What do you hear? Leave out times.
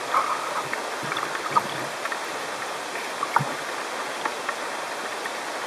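Underwater ambient noise: a steady hiss with scattered small clicks and knocks.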